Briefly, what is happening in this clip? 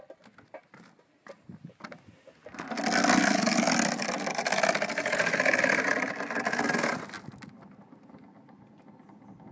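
Iron chain of a hand-hauled chain ferry scraping and clattering over the boat's bow as it is pulled.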